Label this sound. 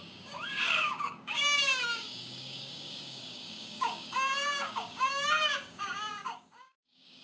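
baby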